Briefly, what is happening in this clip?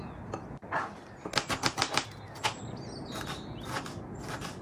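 Knife chopping raw potato on a wooden cutting board: a run of quick, sharp taps.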